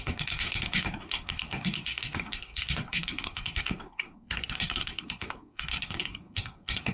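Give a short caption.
Typing on a Portico mechanical keyboard with lubed, filmed Durock Lavender switches and 65 g springs, without a silicone dampener in the case.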